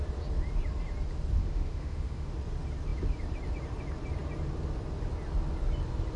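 Wind rumbling on the microphone over open water. About two and a half seconds in, a bird gives a quick run of about eight short, high chirps.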